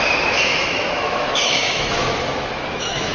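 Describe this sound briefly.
Badminton rally: rackets strike the shuttlecock with sharp clicks a few times, and court shoes squeak in short high chirps on the hall floor.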